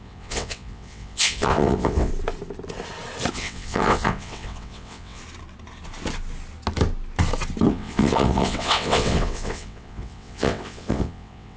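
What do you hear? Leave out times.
Hands opening and handling small cardboard trading-card boxes.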